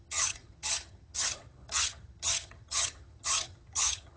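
Hand ratchet loosening a 5 mm bolt, its pawl clicking in short rasping runs about twice a second, one run per swing of the handle.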